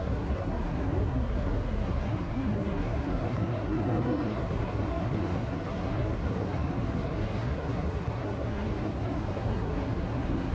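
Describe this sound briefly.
Steady low rumble of distant engines over a constant outdoor noise, with faint humming tones that come and go.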